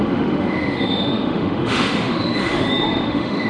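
Kobe City Subway 3000 series train running, a steady rumble with wheels squealing in thin high tones that come and go. A short hiss sounds about two seconds in.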